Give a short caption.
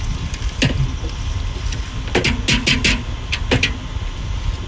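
Cut bamboo tubes knocking and clicking as they are handled and filled with chicken: scattered sharp knocks.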